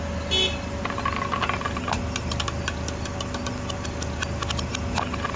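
Car tyre rolling slowly over gritty asphalt: irregular small ticks and crackles of grit under the tread, over a low engine hum.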